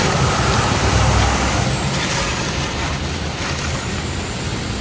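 Cardboard rustling and scraping as it is pushed by hand into a steel firebox, over a steady low rumble that is a little louder in the first second or so.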